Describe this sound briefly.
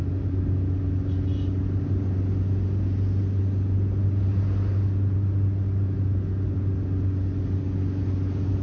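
Car engine and road noise heard from inside the cabin while driving: a steady low drone.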